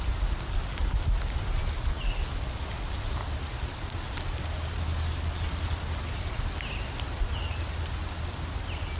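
Steady rain falling on oak leaves, with scattered individual drips. A few short, high, falling chirps come through in the second half.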